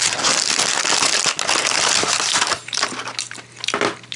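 Paper fast-food packaging crinkling and rustling as a hand reaches in for a chicken nugget. It is dense and loud for about the first two and a half seconds, then a few lighter rustles and a sharp click near the end.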